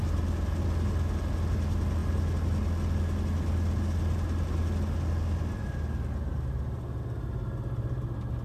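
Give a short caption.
Light aircraft's piston engine and propeller running at low power on the ground, a steady drone heard from inside the cockpit.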